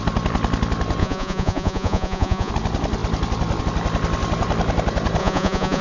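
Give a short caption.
Helicopter sound running steadily: a fast, even rotor-blade chop with a thin steady whine above it. It is the helicopter sound bed laid over the live aerial feed by the broadcaster.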